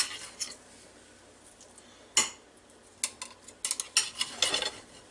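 Knife and fork clinking and scraping against a ceramic plate while cutting cooked beef short-rib meat into bite-sized pieces. The clicks are irregular: the sharpest comes about two seconds in, and a quick run of them follows about a second later.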